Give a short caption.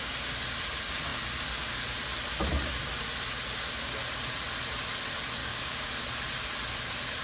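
Beef strips sizzling in butter in an electric skillet, a steady frying hiss. A few sharp clicks come from a utensil against the pan as the strips are moved about.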